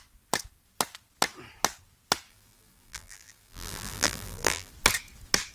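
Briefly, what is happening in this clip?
Wooden baton striking the spine of a Fällkniven F1 survival knife driven into a log, splitting it.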